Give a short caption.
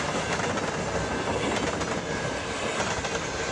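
CN freight train's cars rolling steadily past, wheels clicking over the rail joints in a continuous clickety-clack with a thin, steady high ring underneath.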